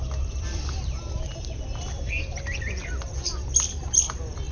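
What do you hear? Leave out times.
Wild birds chirping.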